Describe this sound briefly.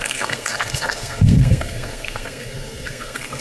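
Maltese dog crunching and chewing pieces of raw apple, a run of crisp, wet little crunches and clicks.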